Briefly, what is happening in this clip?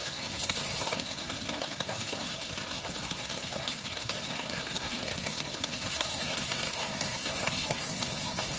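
Water running and splashing steadily into a garden pond, an even rushing sound that does not change.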